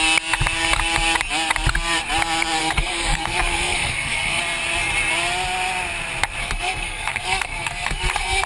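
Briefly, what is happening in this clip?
Dirt bike engine heard from a camera mounted on the bike, revving up and falling off again and again through a motocross lap, with frequent sharp knocks from the rough track and a steady low rumble.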